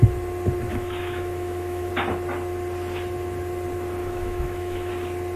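Steady electrical hum, with a few faint short clicks or rustles scattered through it, the clearest about two seconds in.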